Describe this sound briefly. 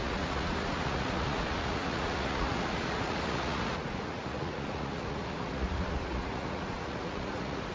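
Rushing water of a stream tumbling down rapids and a small waterfall over granite ledges: a steady, full rush.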